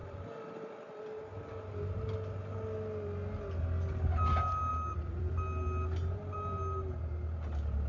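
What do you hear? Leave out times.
CAT 226D3 skid steer's diesel engine running loud and steady up close.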